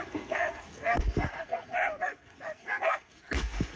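A pack of hunting dogs barking and yelping in quick, overlapping calls as they bay a wild boar. Two sharp bangs cut through, the loudest about a second in and another near the end.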